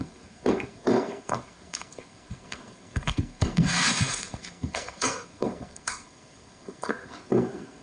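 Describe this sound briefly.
Scattered short clicks and knocks.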